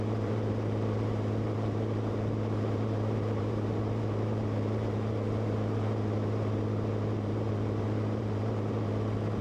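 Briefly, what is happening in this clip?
Fendt tractor's diesel engine running at a steady speed while driving, heard right beside its curved upright exhaust stack.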